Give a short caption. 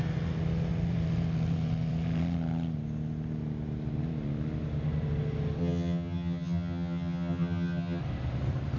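Engines of off-road race vehicles (4x4s, a quad and a truck) revving and accelerating past on a dirt track, one after another.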